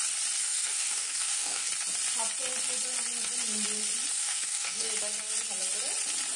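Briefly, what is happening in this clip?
Cauliflower florets frying in refined oil in a kadai: a steady sizzle.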